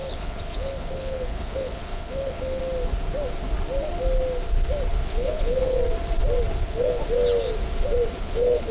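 A bird giving a steady series of short, low hooting coos, one to two notes a second, the notes crowding and overlapping more thickly in the second half, over a faint steady hum.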